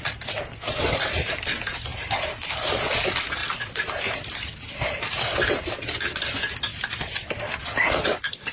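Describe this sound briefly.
Utensils clinking and scraping against bowls and dishes while eating: irregular clicks and taps, with a few louder knocks.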